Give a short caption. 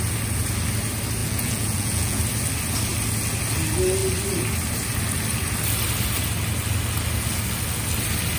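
Spice paste with chilies sizzling as it fries in oil in a wok, stirred and scraped with a wooden spatula, over a steady low hum.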